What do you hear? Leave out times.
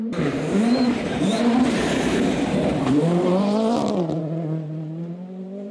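Rally cars passing at speed on a gravel stage, one after another, among them a Skoda Fabia R5. The engines rise and drop sharply with gear changes and throttle lifts, with gravel spraying from the tyres. The passes are joined by abrupt cuts.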